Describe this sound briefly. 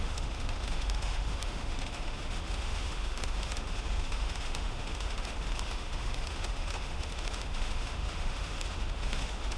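Heavy rain pattering on the windshield and body of a 2010 Toyota Camry, over the steady rumble of its tyres on a wet highway, heard from inside the car.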